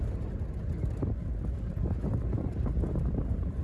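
Wind buffeting the microphone: a loud, uneven low rumble, with a few short knocks.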